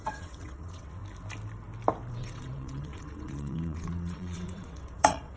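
Wooden spoon stirring a thick stew of pig intestines in pig blood in a stainless steel pan, a wet squishing, with a sharp knock about one and a half seconds in and a louder one near the end.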